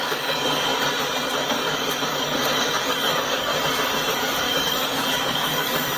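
Steady rumble and rattle of double-stack container well cars rolling past on jointed track: wheels on rail and car bodies clattering, with faint steady tones running through the noise.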